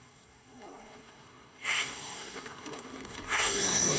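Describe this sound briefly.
E-flite Air Tractor RC plane's electric motor and propeller throttled up for a full-power 'gun and go' takeoff.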